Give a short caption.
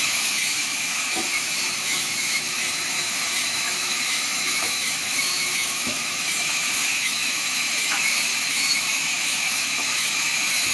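Large sawmill band saw running and ripping through a hand-fed wood block: a steady high hissing rasp of the blade in the wood, with a few faint knocks.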